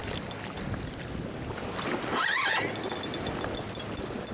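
Spinning reel being cranked against a hooked butterfly ray: runs of faint, rapid clicking from the reel over wind and lapping water, with a brief shout about two seconds in.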